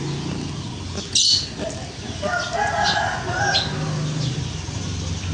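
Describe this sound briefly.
Water splashing and dripping as handfuls of raw shrimp are lifted out of a basin of wash water into an aluminium colander.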